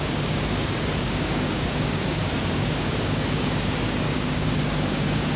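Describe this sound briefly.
Steady, fairly loud hiss with a low electrical hum underneath: recording noise from a soundtrack that holds no other sound.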